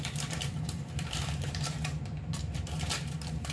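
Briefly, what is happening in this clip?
Irregular crinkling and clicking of a plastic snack bag of peanuts being handled, over a steady low hum.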